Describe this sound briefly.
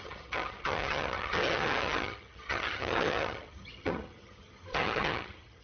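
Baking pans clanking and clattering as they are dug out of a lower kitchen cupboard.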